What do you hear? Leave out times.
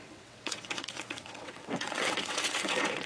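Stiff clear plastic packaging tray crackling and crinkling in irregular bursts as it is handled and pulled apart.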